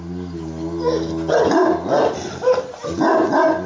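Central Asian Shepherd dogs barking repeatedly, about three barks a second, starting about one and a half seconds in. Before the barking there is a low, steady drawn-out growl.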